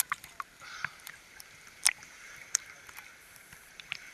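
Sea water lapping and splashing at the surface right against the camera, a string of irregular sharp little splashes over a faint hiss.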